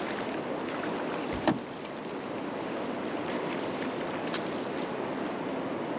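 Steady rushing noise of river water and wind on the microphone, with one sharp knock about one and a half seconds in.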